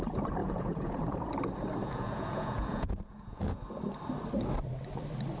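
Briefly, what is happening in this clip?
Muffled underwater noise picked up through a diving camera's housing.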